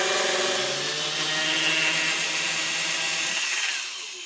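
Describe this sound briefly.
Power drill running a 2.5 mm metal drill bit into an aluminium heatsink plate: the motor whine rises in pitch as it speeds up, holds steady.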